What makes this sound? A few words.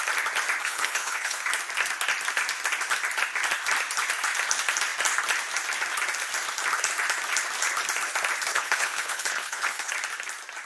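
applause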